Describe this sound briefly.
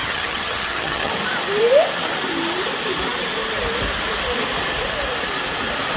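Steady rush of a waterfall.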